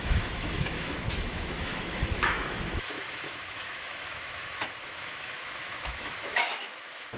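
Wooden spatula stirring chopped amaranth leaves in a steel pot on the stove, with the leaves rustling and a few light taps of the spatula on the pot. The stirring stops about three seconds in, leaving a faint steady hiss and an occasional tap.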